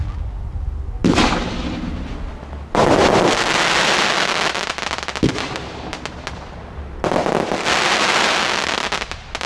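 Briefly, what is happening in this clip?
Consumer firework battery (cake) firing in a series of volleys: sharp launch bangs, singly and in quick clusters, each trailing off into hissing, with pauses between groups.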